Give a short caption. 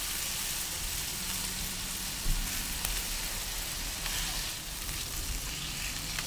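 Pork slices sizzling on a round perforated grill pan.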